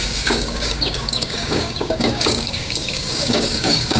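Spatula scraping and knocking against an earthen clay pot as fried chicken pieces are stirred into thick masala, in irregular strokes about twice a second.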